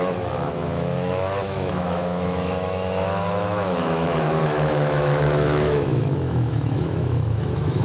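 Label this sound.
motorcycle engine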